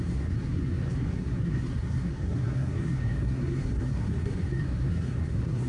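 Cabin noise of a Boeing 787-9 on the ground: a steady low drone under an even rush of air.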